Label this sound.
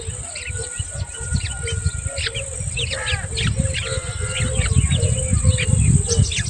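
bird chicks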